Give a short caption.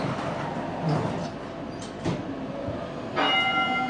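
Z3-class tram's gong.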